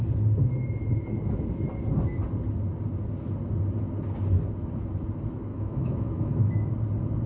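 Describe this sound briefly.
CAF Urbos tram running along the track, heard from the driver's cab: a steady low rumble.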